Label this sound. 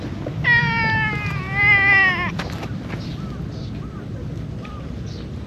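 cat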